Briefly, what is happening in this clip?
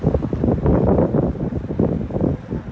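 Street traffic.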